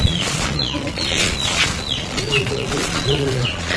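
Birds calling faintly: short, falling chirps repeated about two to three times a second, with a few lower, drawn-out calls in the middle.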